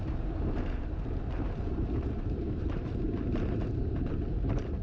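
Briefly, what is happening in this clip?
Wind rushing over an action camera's microphone while riding a fixed-gear bicycle along a paved path, with tyre rolling noise and frequent short clicks and knocks.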